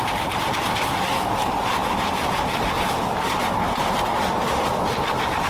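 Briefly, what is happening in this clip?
A microfiber wash mitt scrubbing a foam-covered alloy wheel, with irregular wet rubbing strokes over a steady hum.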